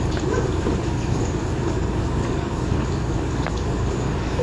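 Water running from a sink tap as hands are washed under it, a steady hiss. A sharp click comes about three seconds in, and a few short high squeaks come near the end.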